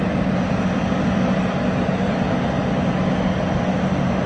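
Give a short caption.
Airbus A380's four turbofan engines running steadily at taxi power: an even rushing drone with a low hum and a higher steady tone that holds without change.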